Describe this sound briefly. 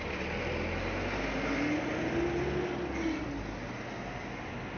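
Street traffic.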